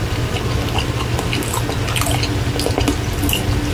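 A person chewing a mouthful of chicken and noodles close to the microphone, with scattered small wet mouth clicks.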